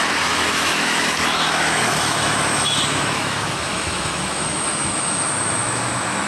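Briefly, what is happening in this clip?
A motor vehicle's engine running steadily.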